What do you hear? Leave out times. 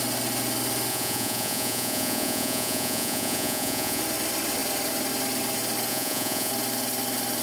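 Band sawmill running steadily, its blade sawing a board off a pear log: an even, unbroken machine drone.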